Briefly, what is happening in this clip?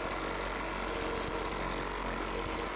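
Makita DJR188 18V brushless cordless reciprocating saw cutting through a softwood timber block, running steadily at speed.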